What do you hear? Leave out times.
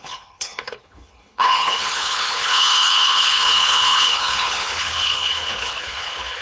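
A few faint clicks and taps.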